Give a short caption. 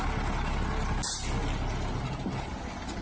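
A cattle truck's engine running close by.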